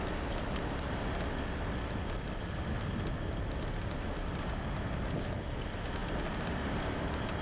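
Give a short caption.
Steady wind rush buffeting the microphone, mixed with road noise, from a bike riding along a paved road.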